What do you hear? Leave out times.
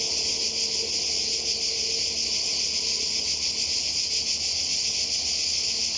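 A chorus of cicadas shrilling: a dense, steady, high-pitched buzz that carries on without a break.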